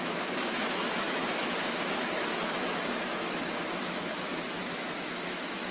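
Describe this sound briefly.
Montreal Metro MR-63 rubber-tyred subway car running through a tunnel.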